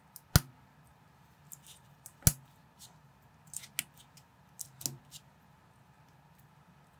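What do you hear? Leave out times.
Plastic LEGO-compatible building bricks being handled and pressed together.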